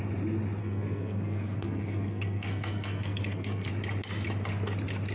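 Metal fork beating egg in a plastic bowl: a rapid, even clicking of fork against bowl at about six strokes a second, starting about halfway through, over a steady low hum.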